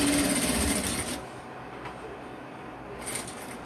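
Industrial sewing machine running steadily as it stitches binding onto quilted fabric, then stopping about one and a half seconds in.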